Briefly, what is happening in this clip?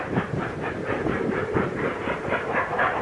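Narrow-gauge steam locomotive working hard upgrade.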